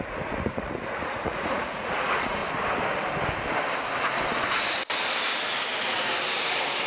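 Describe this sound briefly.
Jet noise from the Red Arrows' nine-ship formation of BAE Hawk T1 trainers flying past.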